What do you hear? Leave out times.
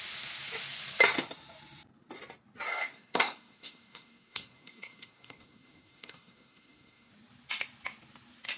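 Lamb pieces sizzling steadily in a hot stainless steel frying pan.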